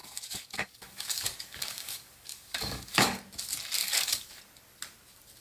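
Kitchen knife cutting a raw salmon fillet on a paper-lined cutting board: irregular rustling and crinkling of the paper, scraping and light clicks, with one louder knock about three seconds in.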